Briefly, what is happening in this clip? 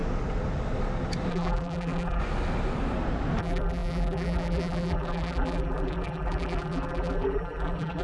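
Steady city road traffic heard from a bicycle riding alongside a queue of cars, with a constant low wind rumble on the microphone.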